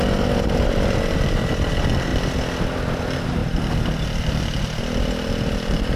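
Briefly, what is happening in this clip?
Honda Vario scooter's single-cylinder engine running through a cheap aftermarket racing silencer while riding. Its pitch rises and falls several times as the throttle is opened and eased, over wind rumble on the microphone.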